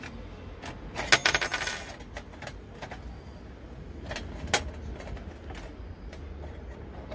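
Sheet-metal heating-element plate of a sandwich toaster clinking against the housing as it is handled and fitted back into place. There are scattered light clicks, a short rattling clatter about a second in, and a sharper click about four and a half seconds in.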